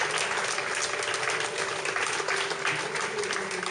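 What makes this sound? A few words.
applause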